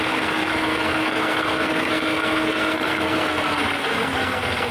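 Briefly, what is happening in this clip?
Renault Triber's 1.0-litre three-cylinder petrol engine running at idle while misfiring.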